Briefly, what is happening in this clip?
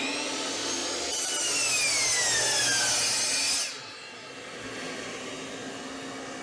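A vacuum cleaner runs steadily.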